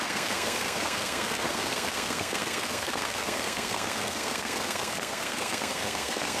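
Heavy rain falling steadily on a cardboard tent, heard from inside, with scattered louder drops.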